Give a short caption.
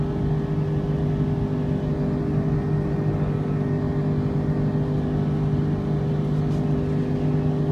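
Steady drone of an Airbus A330's jet engines heard inside the passenger cabin during the climb after takeoff: an even rumble with several steady hums, two of them wavering in a slow, regular beat.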